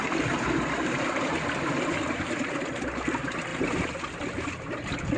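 R410A refrigerant gas bubbling and gurgling out of a charging hose held under water in a bucket, a continuous churning of bubbles as the air conditioner's refrigerant is slowly vented.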